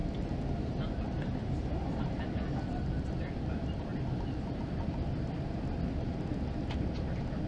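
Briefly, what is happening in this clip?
Steady low rumble inside a West Coast Express commuter train coach as it rolls into a station and slows to a stop, with voices heard at times over it.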